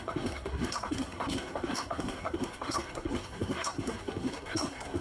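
Yanmar 2SG marine diesel engine being turned over by hand crank, giving a quick rhythmic chuffing of several beats a second with a sharper knock about once a second.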